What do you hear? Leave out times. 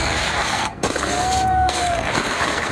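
Heavy vehicle engine rumble with road noise.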